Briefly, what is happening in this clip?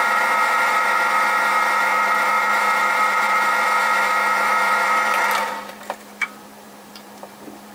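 Wood lathe running.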